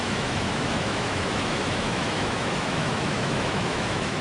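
Loud, steady rush of water from a stream falling through a narrow rock gorge.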